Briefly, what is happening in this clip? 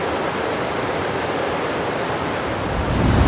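Steady rush of a waterfall about 10 m high pouring into a rocky river pool.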